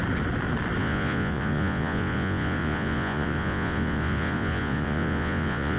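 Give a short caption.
Steady wind rush buffeting the microphone of a camera on a motorcycle at road speed, with engine and tyre noise mixed in underneath.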